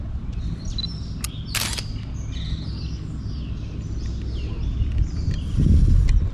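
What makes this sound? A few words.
street ambience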